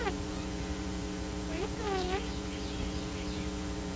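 A cat meowing twice, once at the start and again about two seconds in, each call rising and falling in pitch, over a steady low hum.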